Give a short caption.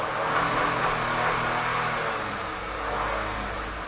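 A car driving past.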